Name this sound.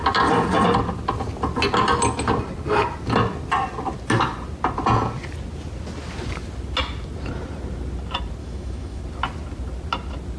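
metal toy parts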